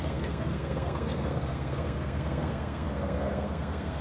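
Steady low hum of a distant engine, with a couple of faint clicks.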